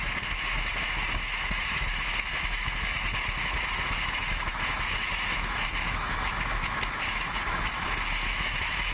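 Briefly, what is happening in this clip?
Car driving at road speed.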